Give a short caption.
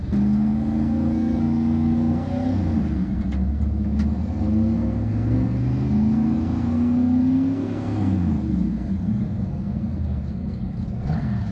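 Drag-racing cars' engines accelerating hard down the strip, the pitch climbing, dropping back at each gear change and climbing again.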